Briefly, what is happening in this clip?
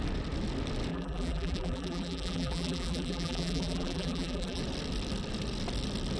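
Steady, loud wind noise buffeting the microphone of an action camera mounted on a road bicycle ridden at race speed, mixed with the bike's tyre and road noise.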